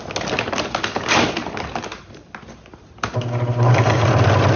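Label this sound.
sewing machine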